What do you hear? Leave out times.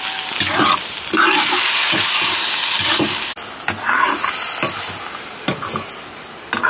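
Meat sizzling and frying in a blackened wok over a wood fire, with a metal ladle stirring and scraping against the pan again and again.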